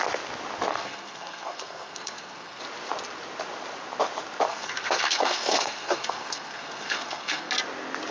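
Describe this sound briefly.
Footsteps on a bark-chip path, with scattered clicks, knocks and rustles of wooden garden canes and netting being carried and handled.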